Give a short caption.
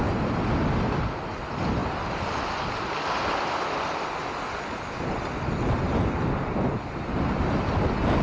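Lake waves surging through floating slush ice against the edge of a shore ice shelf, with a steady wind rumble on the microphone.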